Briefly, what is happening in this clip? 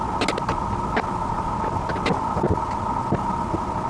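Spot welder firing through handheld copper probes, fusing nickel strip onto the lithium-ion cells of an e-bike battery pack: a series of sharp snaps at irregular intervals.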